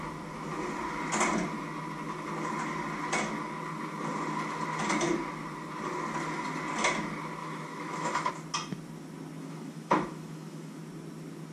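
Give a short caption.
Electric hand mixer running steadily in a metal bowl, its beaters clicking and knocking against the bowl.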